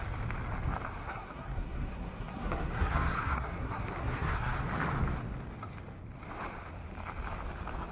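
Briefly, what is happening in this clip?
Wind buffeting a GoPro's microphone over the rolling tyre noise of a Commencal Supreme DH29 downhill mountain bike ridden fast down a trail.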